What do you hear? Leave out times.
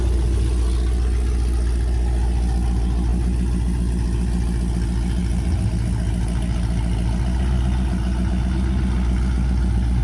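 Jeep Grand Cherokee's engine idling with a deep, steady rumble as it rolls past at low speed.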